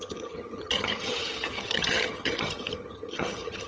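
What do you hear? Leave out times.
Crisp fried namak pare dropped by hand from a plate into a ribbed glass jar.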